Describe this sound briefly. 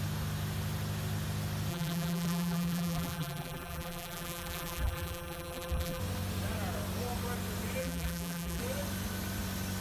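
1950 Farmall Cub's four-cylinder flathead engine running steadily, just started after restoration on a new carburetor.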